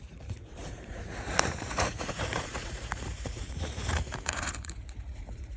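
Rustling and scraping of a fabric case being handled, with small clicks, from about half a second in until about four and a half seconds in; after that only a faint low rumble.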